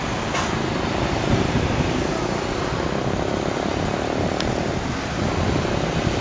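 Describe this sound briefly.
Jet engines of an Airbus A320-family airliner running steadily as it rolls slowly along the runway, heard as an even rushing noise.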